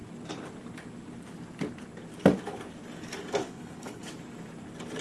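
Scattered knocks and clunks from a water heater tank and the hand truck it is strapped to as it is lifted over a doorway threshold, about five in all, the loudest about two and a half seconds in.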